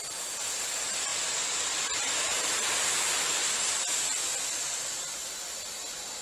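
Vacuum cleaner running, its rushing suction swelling as the nozzle is brought up to suck in a blowfly, then easing off again.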